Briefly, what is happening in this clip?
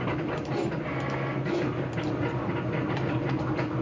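Desktop printer running, its motor whining in passes that come and go over a steady hum, with scattered clicks and taps.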